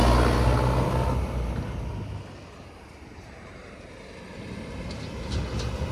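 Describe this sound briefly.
Heavy diesel engine running loud with a steady pitch.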